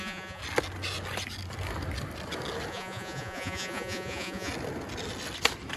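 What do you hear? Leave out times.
Skateboard wheels rolling over rough concrete, with sharp clacks of the board hitting the ground.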